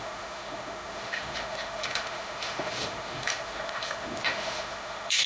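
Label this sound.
clicker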